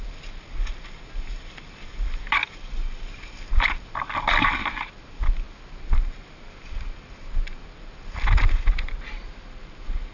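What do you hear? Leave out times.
Mountain bike pushed by hand through dense undergrowth: leaves and branches brushing against the bike and rider, with occasional knocks and rattles from the bike.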